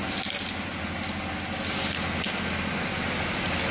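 Light metallic clicks and clinks of screws and a screwdriver as the screws are driven back in, a few scattered clicks over a steady low hum.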